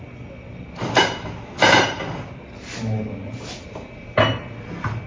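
Kitchenware being handled: a handful of sharp knocks and clinks, the loudest just under two seconds in with a brief ring.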